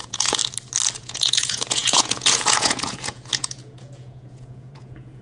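Crinkling and rustling of plastic and wrapper as trading cards are handled, in a run of short crackles that stops a little before three and a half seconds in.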